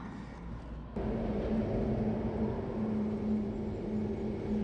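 Forecourt fuel pump dispensing unleaded petrol through the nozzle into a motorcycle's tank. The pump motor starts suddenly about a second in and then runs with a steady hum as fuel flows.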